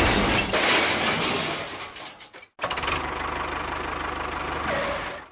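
Vehicle engine noise in two stretches: a loud, rough running that fades away over the first two and a half seconds, then after a short gap a steadier idling with a low hum that cuts off suddenly about half a second before the end.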